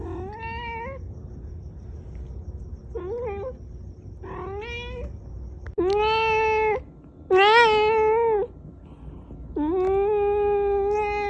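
Domestic cat meowing six times: three short meows with a rising end, then three longer, louder meows, the last one held for nearly two seconds.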